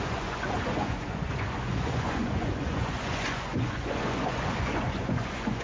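Wind and sea noise around a fishing trawler, with a few sharp knocks between about three and a half and five and a half seconds in.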